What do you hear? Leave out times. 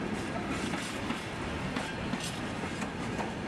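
A freight train's covered hopper wagons rolling past at close range, their wheels clicking over the rail joints.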